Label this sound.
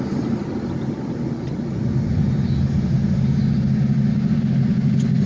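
car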